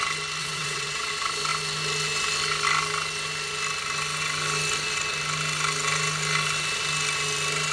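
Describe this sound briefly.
Power drill running under load, a twist bit boring through the aluminum housing of a Mercury Racing Six sterndrive to open a pilot hole up to full size.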